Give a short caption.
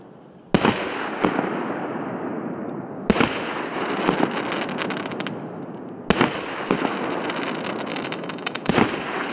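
A 36-shot 2-inch fireworks cake firing its shells one after another.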